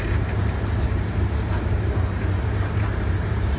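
Twin City Liner passenger boat heard on board, a steady low rumble from its engines as it moves slowly along the canal.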